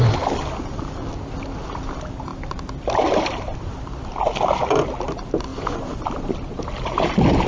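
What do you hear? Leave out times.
Water splashing and slapping against a plastic fishing kayak's hull in several short bursts, two of them with a quick falling gurgle.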